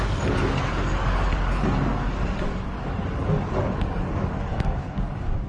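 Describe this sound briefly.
A truck approaches on a rough dirt road and passes close by.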